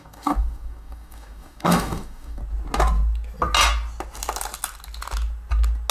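Trading card packaging being torn open and crinkled by hand: a series of sharp rips and rustles, the loudest about two seconds in.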